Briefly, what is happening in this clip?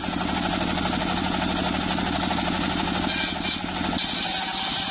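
A homemade circular saw bench rips an old mahogany log lengthwise.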